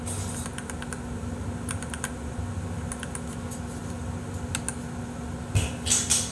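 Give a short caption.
Irregular light clicking of a computer keyboard being typed on, over a faint steady hum.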